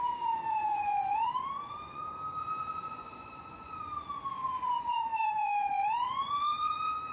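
Emergency vehicle siren wailing loudly, going through two slow cycles: each time the pitch slides down, then rises more quickly and holds. It cuts off near the end.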